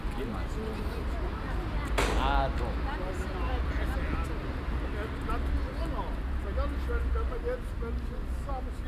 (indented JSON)
{
  "title": "cologne, neusserstrasse, agneskirche, platz - koeln, neusserstrasse, agneskirche, platz",
  "description": "parkbankgespräche, kinder hüpfen auf abdeckung zu u-bahnschacht\nproject: social ambiences/ listen to the people - in & outdoor nearfield recordings",
  "latitude": "50.95",
  "longitude": "6.96",
  "altitude": "55",
  "timezone": "GMT+1"
}